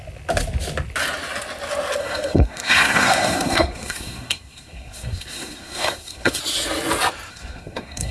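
Hand sanding on fiberglass: short, irregular scraping strokes of sandpaper along a panel edge, with one sharp knock about two and a half seconds in.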